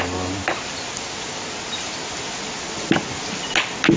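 Capuchin monkey tapping a palm nut against a wooden log anvil with its hands, making short, sharp knocks: two in the first second, then three more a few seconds later.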